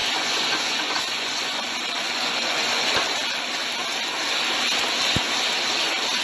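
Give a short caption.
Three-cup chicken wing sauce boiling hard and sizzling in a stainless steel skillet over a high gas flame as it reduces to a glaze: a steady hiss with fine crackling.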